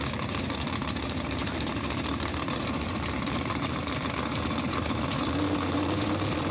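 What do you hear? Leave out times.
Chevrolet Malibu drag car's race engine idling roughly and steadily at the starting line.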